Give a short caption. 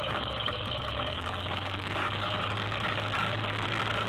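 Yamaha Big Bear 400 ATV's single-cylinder four-stroke engine running steadily with a constant low hum as it is ridden.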